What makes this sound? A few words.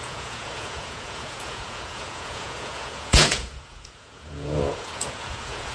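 air rifle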